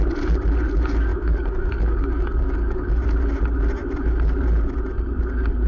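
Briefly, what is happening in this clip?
Loud, steady riding noise on a bike-mounted camera.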